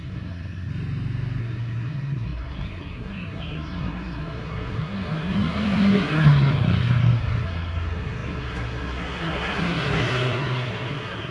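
A motor vehicle's engine running close by, growing louder to a peak about six and a half seconds in, easing off, then swelling again briefly before fading.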